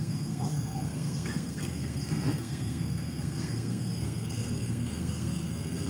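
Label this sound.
insects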